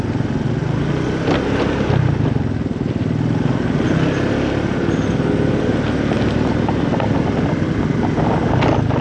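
Motorcycle engine running steadily at low speed, heard from on the bike, with a few short knocks and rattles over a rutted dirt track.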